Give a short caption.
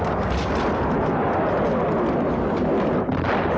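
Continuous battlefield artillery barrage: shell explosions and gunfire merging into a dense, steady din, with sharp cracks scattered through it.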